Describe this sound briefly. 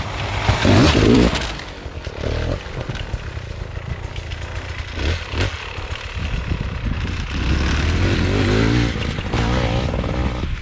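Enduro motorcycle engine revving up and down as it rides a rough forest trail.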